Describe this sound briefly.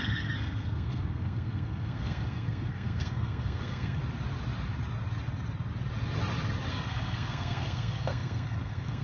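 Small motorbike engines running steadily.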